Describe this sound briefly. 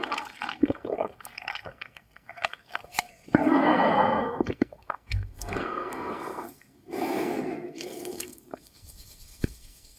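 Close-miked eating sounds: wet chewing and slurping of noodles and pasta, with many sharp mouth clicks, and sips of a cold drink through a straw from a glass jar.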